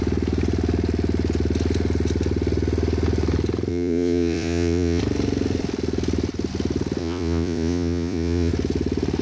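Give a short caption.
Motorcycle engine running steadily.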